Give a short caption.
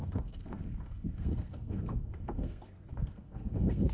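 Water lapping and slapping irregularly against a kayak's hull, with wind buffeting the microphone as a steady low rumble.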